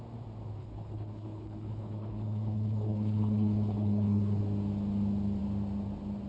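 A car engine running at low speed close by, a steady low hum that grows louder to a peak about three to four seconds in and then eases off, as a car moves slowly past or pulls up.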